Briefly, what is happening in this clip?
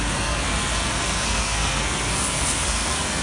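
Steady roadway traffic of trucks, a bus and cars passing on a wet multi-lane toll road: continuous tyre hiss over a deep engine rumble.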